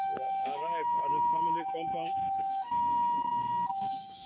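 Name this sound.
siren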